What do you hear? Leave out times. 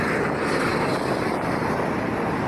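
Steady road traffic noise from passing cars and trucks on a busy street, an even wash of sound with no single distinct event.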